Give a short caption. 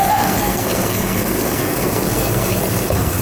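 Semolina roasting in hot ghee in a wok, a faint steady bubbling sizzle.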